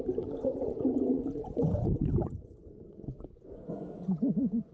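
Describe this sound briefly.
Muffled underwater gurgling and bubbling as a snorkeler swims and breathes out.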